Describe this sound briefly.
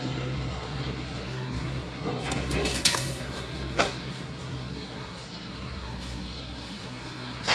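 Wire straightening and cutting machine running with a steady low hum.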